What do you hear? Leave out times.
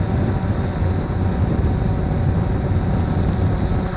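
Nova quadcopter's electric motors and propellers running in flight, heard from the camera on board: a loud, steady whine of several tones over a rumble of wind, shifting slightly in pitch and level as it manoeuvres.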